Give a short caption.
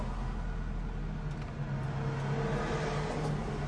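Alfa Romeo twin-cam four-cylinder engine accelerating hard through the gears, heard from inside the car. The revs climb and fall back at each upshift.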